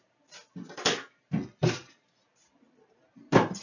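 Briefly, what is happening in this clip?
Crinkling and tearing of a trading-card pack wrapper being opened by hand, in short irregular bursts.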